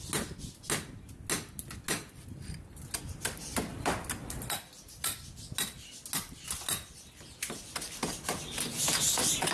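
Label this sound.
hammer and chisel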